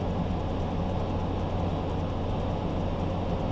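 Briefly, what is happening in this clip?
Car driving at a steady pace: a constant low engine hum with road and tyre noise.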